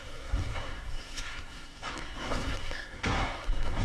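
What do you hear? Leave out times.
A door being unlatched and opened.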